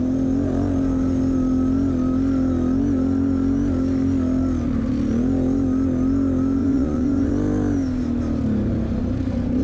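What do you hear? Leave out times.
The engine of a Kawasaki KFX sport quad running under steady throttle while it is ridden over sand, its pitch wavering. Several times the pitch dips and climbs again as the throttle is eased and reopened.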